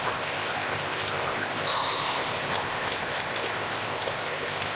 Walking Holme Digley Beck
Beautiful wooded part of the river. Some kids playing in the background.